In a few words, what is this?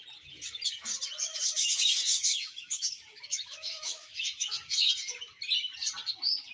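budgerigar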